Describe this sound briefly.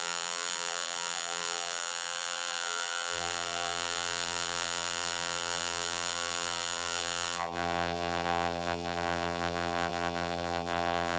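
A die grinder with a spiral carbide burr runs at high speed, grinding metal from the exhaust port of an aluminum cylinder head as the port is rough-shaped. It makes a steady, high whine with the grinding noise of the cut.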